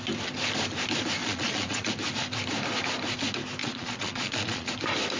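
Screwdriver scraping and clicking against the bottom radiator hose and its clamp as the tight hose is worked loose: a quick, even run of small scrapes.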